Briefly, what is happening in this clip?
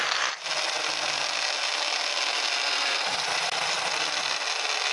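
Electric angle grinder fitted with a paper disc, running and cutting through a small PVC pipe: a steady high-pitched whine and grinding noise.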